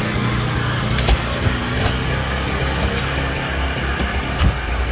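A Toyota Camry's trunk lid slammed shut about four and a half seconds in: one sharp, loud bang. Before it, two soft knocks as a cardboard box is set into the trunk.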